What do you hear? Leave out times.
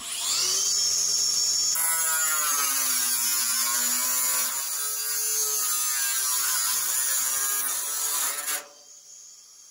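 Angle grinder cutting across a sheet of old corrugated iron.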